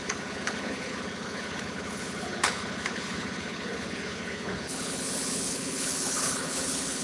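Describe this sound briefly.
Royal Enfield Himalayan 450's single-cylinder engine running steadily on a workshop lift, its rear wheel raised, with a few light clicks.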